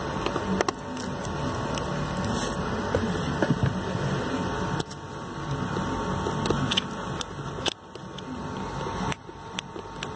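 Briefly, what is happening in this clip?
Hand screwdriver turning the cabin filter cover's screw back in, a steady run of scraping and small clicks with a few brief breaks.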